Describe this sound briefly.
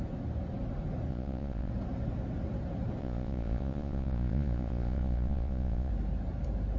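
Steady low rumble of engine and road noise from a moving airport apron passenger bus.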